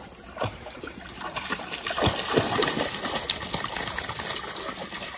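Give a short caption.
A dog wading in a shallow muddy pond, water splashing and sloshing around its legs in irregular bursts.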